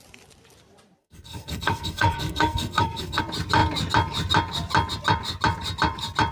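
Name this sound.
tie rod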